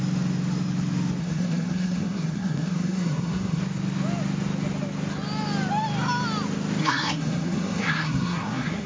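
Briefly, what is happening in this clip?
Motorboat engine towing a wakeboarder.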